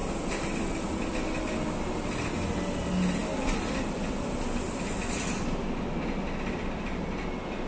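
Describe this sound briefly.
Mercedes-Benz O405GN2 articulated bus's engine and drivetrain heard from inside the passenger cabin as the bus pulls away.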